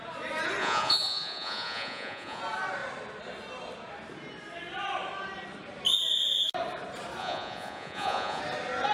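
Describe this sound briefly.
Spectators' and coaches' voices calling out, echoing in a gymnasium.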